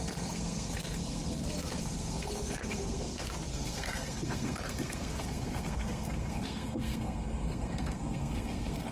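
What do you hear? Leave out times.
An American bully dog chewing a raw chicken leg quarter: scattered wet bites and crunches of bone and gristle.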